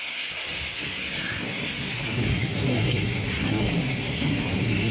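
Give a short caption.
Steady heavy rain hissing down.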